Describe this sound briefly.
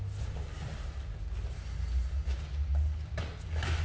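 Light MMA sparring: irregular soft thuds and slaps of boxing gloves and bare feet on foam mats, over a steady low rumble.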